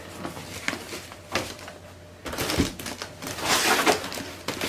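Packing material being handled in a cardboard box: a foam packing sheet rustling and scraping against the cardboard as it is pulled out, in several short bursts.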